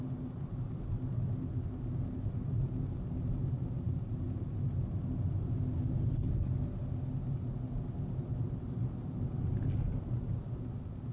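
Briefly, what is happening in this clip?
Volkswagen Vento with a 1.2 TSI turbocharged four-cylinder engine driving along: a low, steady engine and road rumble that swells louder a few times.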